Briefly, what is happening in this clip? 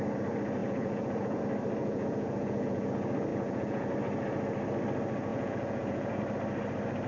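Steam locomotive working hard up a grade: a steady rumble of exhaust and running gear with sharp beats.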